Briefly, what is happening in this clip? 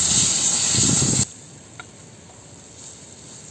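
A wooden spoon stirring noodles frying in a metal pan over wood-fire embers: scraping and sizzling.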